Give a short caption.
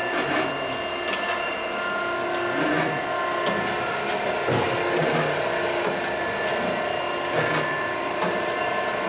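Okamoto ACC124N hydraulic surface grinder running, a steady hum with several held tones.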